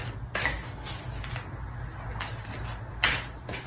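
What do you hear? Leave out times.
Tarot cards being shuffled by hand: scattered soft clicks and slaps of the cards, faint overall.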